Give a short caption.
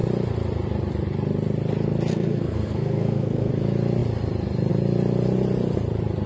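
Motor scooter's small engine running steadily while being ridden, its pitch wavering up and down a little with changes in speed.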